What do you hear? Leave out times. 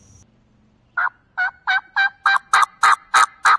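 Hand-held turkey-hunting call blown by the hunter in three quick runs of about eight to ten harsh, evenly spaced notes, with a single sharp note between the runs.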